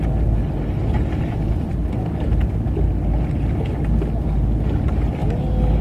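Motor launch's engine running steadily at low speed on the water, a constant low rumble.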